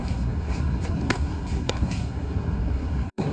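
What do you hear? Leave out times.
Tennis rally on a hard court: sharp pops of racquets striking the ball and the ball bouncing on the court, coming at irregular intervals over a steady low background hum.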